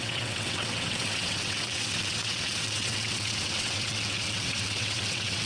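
Kelp greenling fillets frying in butter and blackberries in a pan on a camp stove: a steady sizzle.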